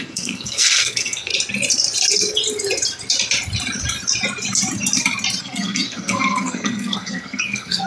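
Hot water poured into the ice-blocked drain pipe at the back of an LG refrigerator, splashing and dripping irregularly, with clicks and knocks from handling.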